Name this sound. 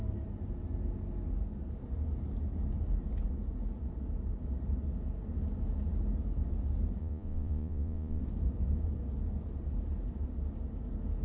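car interior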